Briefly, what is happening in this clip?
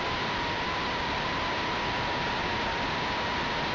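Multiplex FunJet Ultra's electric motor and pusher propeller in flight, heard from an onboard camera: a steady high whine, its pitch wavering slightly, over loud wind rush.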